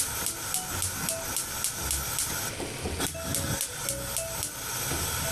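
Gas hob's spark igniter clicking rapidly, about three or four clicks a second, with a short break about two and a half seconds in, as the burner is lit. The clicking stops near the end, leaving a steady hiss from the burner's flame.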